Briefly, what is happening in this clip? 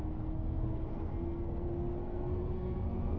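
Chevrolet Camaro ZL1 1LE's supercharged 6.2-litre V8 running hard on a race track, its pitch rising in long pulls as it accelerates, over a constant rumble of road and wind noise.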